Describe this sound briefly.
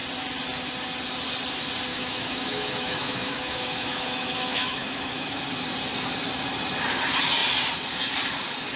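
Woodmaster CNC router-bit contour cutter milling scroll-shaped parts out of stacked wooden boards: a steady high-speed spindle whine over the hiss of the bit cutting through wood. A few brief knocks come through along the way.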